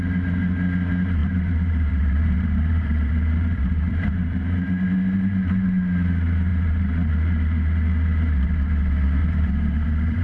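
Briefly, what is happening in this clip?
Motorcycle engine running close to the microphone, mostly at a steady idle.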